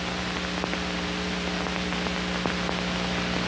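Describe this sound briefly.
Background noise of an old film soundtrack: a steady hiss and low hum with scattered clicks and pops, which grow more frequent as the noise slowly gets louder.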